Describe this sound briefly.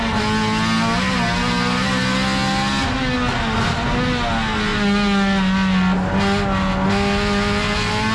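Race car engine heard from inside the stripped cockpit, running at high revs that swing down and back up again and again through gear changes and corners.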